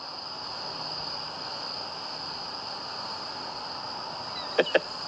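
Steady outdoor night ambience: insects trilling continuously at a high pitch over an even hiss, with two short chirps close together about five seconds in.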